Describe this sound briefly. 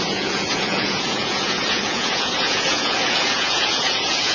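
Loud steady rushing noise of aircraft engines and wind, a hiss with no distinct tone.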